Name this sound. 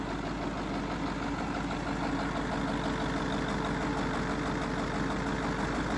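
diesel engine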